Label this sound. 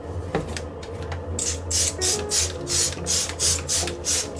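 sponge scrubbing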